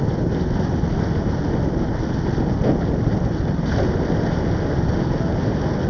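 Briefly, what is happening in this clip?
Steady wind rush over a helmet-mounted action camera's microphone on a moving motorcycle, mixed with road and vehicle noise.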